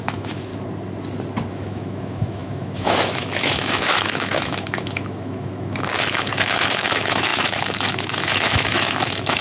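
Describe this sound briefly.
Packaging being handled and crinkled: a few short bursts of crinkling.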